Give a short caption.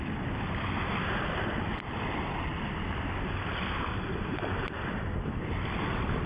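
Wind buffeting the microphone in a steady, loud, low noise, with surf washing on the shore underneath.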